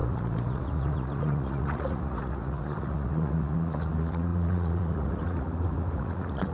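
Steady low hum of a distant motor, a few level tones drifting slightly in pitch, over a rushing haze, with a couple of faint clicks.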